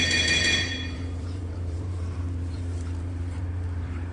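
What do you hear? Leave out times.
Two pugs playfighting, with dog grunts and growls over a steady low hum.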